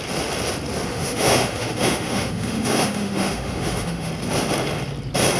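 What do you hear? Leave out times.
Paraglider canopy fabric rustling in a series of short bursts as the wing is pressed down and folded into a compact package.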